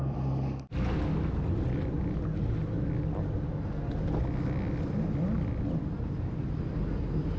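Motorboat engine running steadily under way, with wind buffeting the microphone. The sound drops out sharply for an instant about half a second in, then carries on.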